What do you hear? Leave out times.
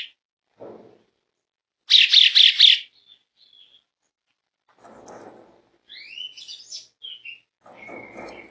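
Javan pied starling (jalak suren) singing.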